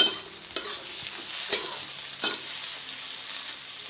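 Metal spatula striking and scraping a steel wok while stir-frying diced red bell pepper and onion in hot oil, over a steady sizzle. The first clank, about a quarter second in, is the loudest, and a few lighter knocks follow.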